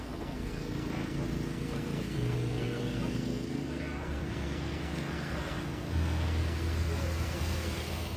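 Car show ambience: indistinct chatter of people mixed with a vehicle engine running, a steady low hum that grows louder about two and a half seconds in and again near six seconds.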